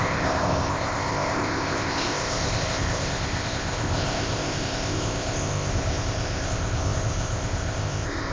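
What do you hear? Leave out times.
Engine of a Wood-Mizer LT40 Wide sawmill running steadily at the saw head.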